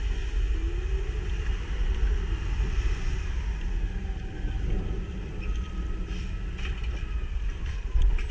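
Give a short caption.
Natural-gas (CNG) automated side-loader garbage truck running as it creeps along, a steady low engine rumble.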